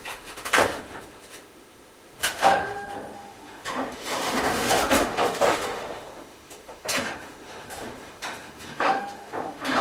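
Rainbow lorikeet bathing in a small cage: irregular bursts of splashing and wing-fluttering, a longer flurry about four to six seconds in, separated by short pauses.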